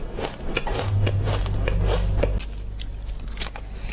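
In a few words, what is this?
ice eating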